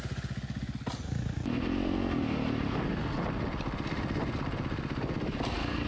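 Dirt bike engine running under throttle. Its sound changes about one and a half seconds in, then it runs steadily and fades out near the end.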